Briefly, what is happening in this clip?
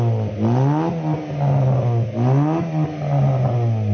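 Honda Brio's four-cylinder engine revved in repeated blips through an aftermarket HKS racing muffler, with a deep, bassy exhaust note.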